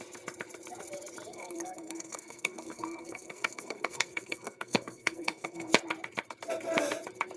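Fingers pressing and pushing soft pizza dough out across a buttered aluminium pizza pan: a run of faint, light clicks and taps from the hand and pan, coming faster in the second half.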